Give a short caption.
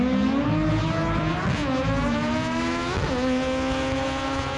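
Drag race car accelerating hard down the strip. The engine note climbs, drops sharply at each of about three gear shifts, and climbs again.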